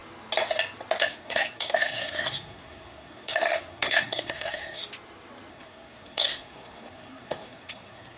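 A spoon and a wooden spatula scraping and knocking against the inside of a stainless-steel mixer-grinder jar, clearing out thick ground paste. Short clinks and scrapes come in two clusters, with a couple of single knocks near the end.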